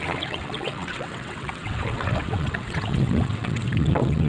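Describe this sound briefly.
Wooden paddle dipping and pulling through river water beside a small bamboo-outrigger boat, with light splashes and scattered drips, over a low rumble of wind on the microphone.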